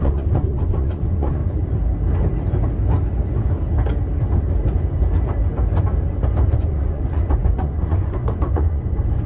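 Open passenger carriages of a park steam train rolling along the track, heard from on board. There is a steady low rumble with frequent irregular clicks and knocks from the wheels and couplings.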